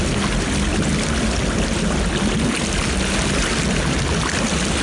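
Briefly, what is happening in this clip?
Motorboat engine running steadily at towing speed, with wind and water rushing past.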